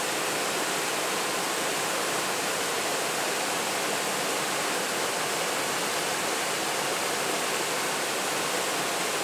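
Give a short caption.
Waterfall cascading over sloping rock ledges into a pool.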